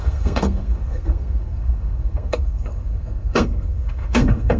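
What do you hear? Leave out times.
Scattered sharp clicks and knocks from camper swivel seats being handled and turned in a van's bare cab, over a low steady rumble.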